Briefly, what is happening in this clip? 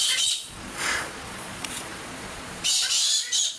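Galah screeching: a few short harsh calls.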